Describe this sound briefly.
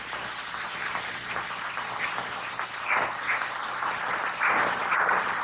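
Footsteps and scuffs on rock and loose ground as a man scrambles down and walks on, about a dozen irregular knocks over a faint steady hiss and low hum.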